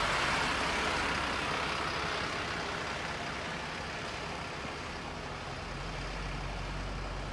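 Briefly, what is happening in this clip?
Vehicle noise heard from inside a slowly moving car.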